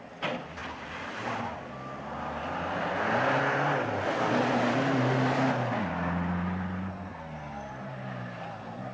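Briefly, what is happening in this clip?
Rally car engines on a stage: one car rushes past with a surge of engine and tyre noise, and after a sharp click another car approaches, its engine pitch rising and falling through gear changes and lifts.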